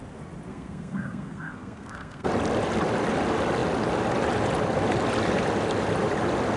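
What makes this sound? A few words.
water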